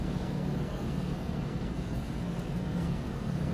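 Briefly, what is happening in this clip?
A steady low mechanical hum over a constant rumble, holding level with no breaks.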